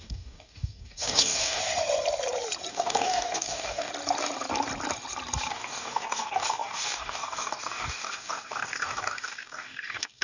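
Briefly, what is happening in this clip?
Water poured from a plastic bottle into a metal camping pot, in two long pours.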